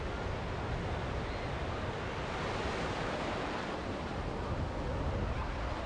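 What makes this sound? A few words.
surf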